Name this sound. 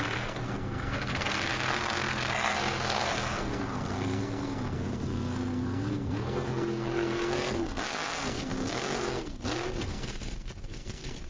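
race car engine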